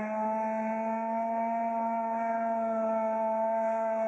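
Petrol engine of a radio-controlled model racing boat running flat out, holding a steady high pitch as the boat skims across the water.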